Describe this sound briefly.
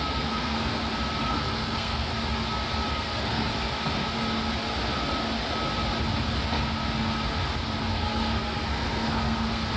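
Seibu 4000 series electric train running at steady speed, heard from inside the car: a continuous rumble from the wheels and running gear, with a steady motor-and-gear hum.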